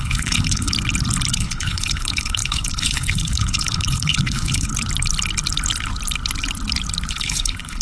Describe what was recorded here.
getting dark already, with grey purple sky above the trees